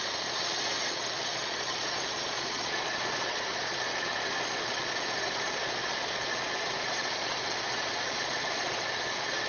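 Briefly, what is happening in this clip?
Dumore toolpost grinder running at speed, its abrasive wheel grinding the 60-degree point of a steel lathe center turning in reverse on the lathe, mixed with a vacuum cleaner drawing off the grinding dust.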